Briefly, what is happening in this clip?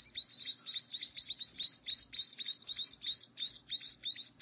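Nestling cage birds begging while a parent feeds them.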